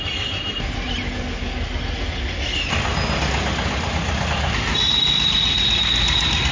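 Low, steady rumble of a vehicle engine running, with the background changing abruptly about two and a half seconds in.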